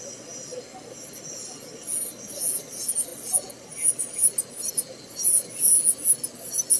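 Electric nail drill grinding a fingernail tip to shape it, in many short, high-pitched bursts that start about two seconds in and come quickly until the end.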